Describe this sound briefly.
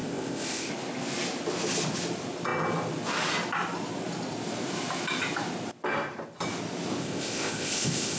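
Small cloth or tissue rubbing over a hard surface, in quiet room noise.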